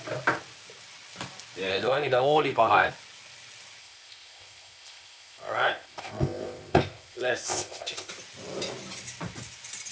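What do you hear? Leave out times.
Flour-dusted salmon pieces frying in a little oil in a nonstick pan: a steady faint sizzle with frequent irregular crackles and pops.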